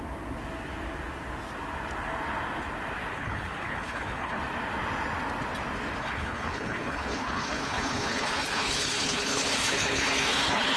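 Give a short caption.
Boeing 777 freighter's twin GE90 turbofans at takeoff thrust through the takeoff roll and climb-out: a rushing jet noise with steady whining tones underneath.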